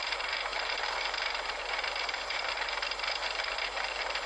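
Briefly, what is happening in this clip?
Steady road and wind noise inside a moving car, an even hiss throughout.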